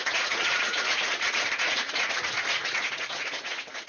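Audience applauding: dense clapping that starts to die down near the end.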